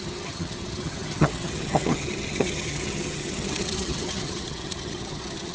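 ProVap oxalic acid vaporizer sizzling steadily as it vaporizes oxalic acid into a beehive entrance to treat the colony, over the low hum of the honeybees inside, which are agitated by the fumes. A few faint clicks.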